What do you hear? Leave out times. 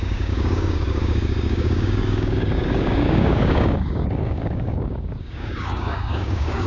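A motorcycle being ridden on a wet road, heard from a camera on the bike: a steady engine drone under wind and tyre noise.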